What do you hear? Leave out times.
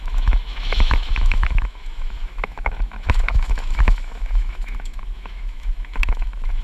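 Downhill mountain bike descending a rough dirt and gravel trail: heavy wind rumble on the camera microphone, tyres crunching over the loose surface, and the bike rattling and knocking over rocks and bumps throughout.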